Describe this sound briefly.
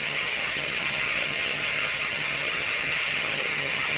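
Vapor hone blast gun hissing as it sprays water-and-abrasive slurry on a carburetor, over the cabinet's steady running noise.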